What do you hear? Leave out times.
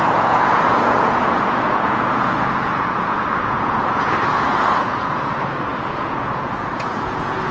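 Road traffic on a multi-lane road: a steady rush of car tyres passing.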